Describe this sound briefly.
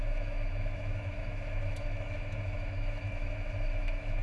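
Air Tractor 402B's turboprop engine idling steadily, heard from inside the cockpit: a low propeller drone under a thin, steady high turbine whine.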